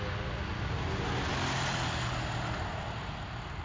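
Airbus A320 jet engines at takeoff thrust on the runway: a loud, steady low rumble with a roar that swells to a peak about one and a half seconds in and eases as the airliner rolls past toward lift-off.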